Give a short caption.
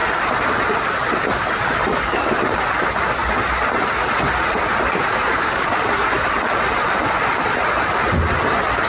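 Rain falling: a steady, even hiss with scattered drops ticking.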